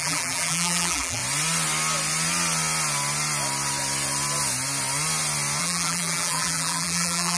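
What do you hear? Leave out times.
Chainsaw running at high revs throughout, its engine note sagging and recovering in pitch several times as it works.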